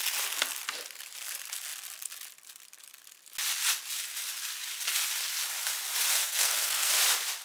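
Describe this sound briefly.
Unpacking a cardboard parcel and a bubble-wrapped lamp: plastic wrap rustling and crinkling, with tearing and handling of the packaging.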